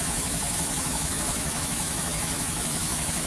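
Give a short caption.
Steady machinery drone: a diesel engine's low hum beneath a broad rushing hiss from a conveyor loader pouring coal into a barge.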